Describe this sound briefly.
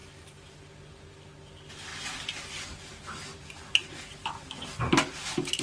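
Light handling sounds of multimeter test leads and alarm-panel wires.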